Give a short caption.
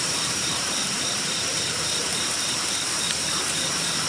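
Hand-held fountain firework burning with a steady hiss as it sprays sparks.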